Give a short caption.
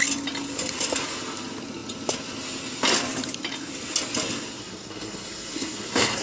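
Homemade crank-driven log splitter running steadily on its electric motor, belt and gearbox.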